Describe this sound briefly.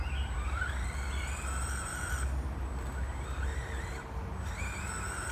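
RC crawler's electric motor and gear train whining as the throttle is worked.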